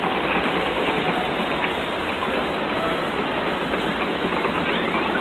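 Steady hiss and patter of running water in a pond, with a few faint short bird chirps.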